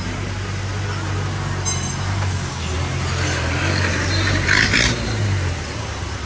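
Urban street traffic: a steady low rumble of vehicle engines, with a brief loud hiss about four and a half seconds in.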